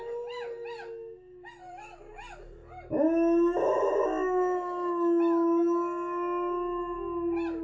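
Black Border Collie–Labrador mix dog howling: long, drawn-out howls held on a steady pitch, louder from about three seconds in, with a brief rise in pitch near the end.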